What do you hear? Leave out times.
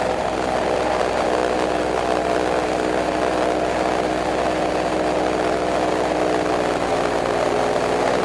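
Airboat engine and propeller running under way.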